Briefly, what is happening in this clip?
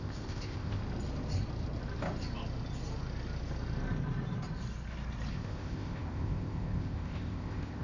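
Steady low hum of a boat's engine running, with a few faint scattered clicks and knocks.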